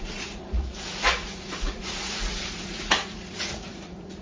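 Foil wrapper being peeled off a block of cream cheese, crinkling in a series of short crackles, the loudest about a second in and about three seconds in, with a wooden spoon stirring in a plastic mixing bowl and a faint steady hum underneath.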